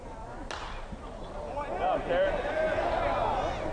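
Single sharp crack of a metal college baseball bat meeting a pitch, about two-thirds of a second in, followed by stadium crowd noise that grows louder.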